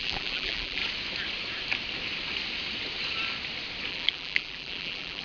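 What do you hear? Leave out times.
Sea water lapping and splashing against a plastic kayak hull, with a steady hiss of small waves and scattered light splashes and ticks throughout.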